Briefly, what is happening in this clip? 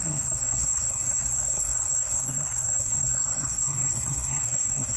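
Insects chirring in a steady, high, even buzz.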